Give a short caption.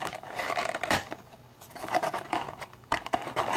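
Clear plastic display case and blister tray being handled and pried open.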